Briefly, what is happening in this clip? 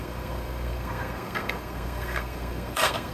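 Crokinole discs clacking on the board.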